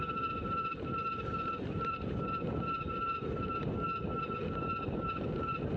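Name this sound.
vehicle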